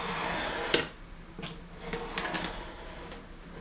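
Utility knife blade drawn along a steel ruler, slicing through oak tag card on a cutting mat: a scratchy rasp for about the first second that ends in a sharp click, then several short clicks and taps.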